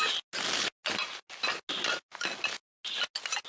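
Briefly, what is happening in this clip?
Pieces of old scrap iron clinking and clanking against each other as they are handled and packed into a bag.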